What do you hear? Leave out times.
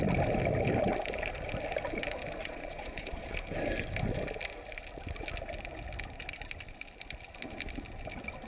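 Water sloshing and gurgling around a camera held just under the sea surface, dull and low, coming in uneven swells. There is one sharp click part-way through.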